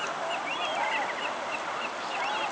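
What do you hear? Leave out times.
Many birds calling at once, a busy run of short, quick calls over a steady hiss.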